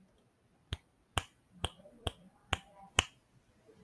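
Finger snapping: six sharp snaps, evenly spaced at about two a second, starting about a second in.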